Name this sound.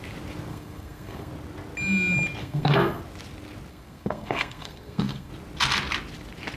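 hand tools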